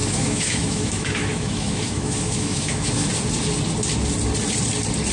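Water running steadily from a garden hose, an even hiss with no breaks.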